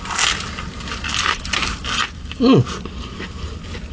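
Crusty bánh mì baguette crunching and tearing as it is bitten off and chewed, in a string of crisp crackles. About two-thirds through comes a short hum falling in pitch.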